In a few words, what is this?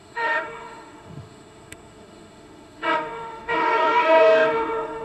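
train horn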